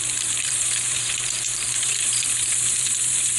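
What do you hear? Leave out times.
Crickets chirping in an even, steady pulse over a constant high hiss of night insects, with frequent small crackles and pops of a campfire burning.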